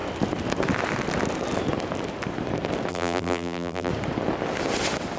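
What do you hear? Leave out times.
Fireworks and firecrackers going off all over a city at once, a dense, unbroken crackle of pops and distant bangs.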